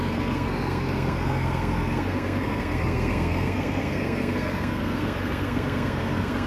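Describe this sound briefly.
Heavy diesel engines of a JCB backhoe loader and a stuck, overloaded dump truck running steadily, the engine note rising and falling at times as the loader pushes the truck out of the mud. A couple of short knocks.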